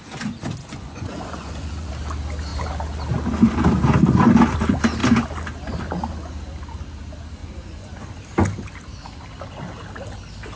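Water splashing and sloshing around a wooden outrigger dugout canoe, with knocks on the wooden hull; loudest about four to five seconds in, with one sharp knock near the end.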